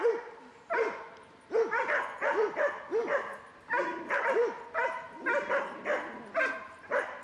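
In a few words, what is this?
dog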